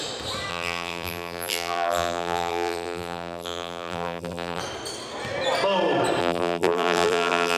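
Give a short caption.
A basketball dribbled on a hardwood gym floor during live play, with players and spectators shouting and talking in the large gym.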